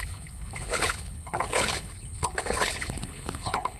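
Shallow muddy water sloshing and splashing in short, irregular bursts as hands and a steel bowl scoop through it.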